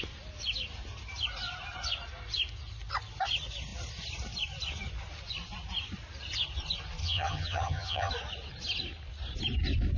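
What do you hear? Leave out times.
Young puppies squeaking and yipping at play, with short high-pitched cries scattered throughout.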